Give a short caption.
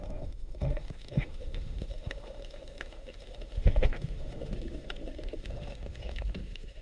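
Underwater reef sound through a camera housing.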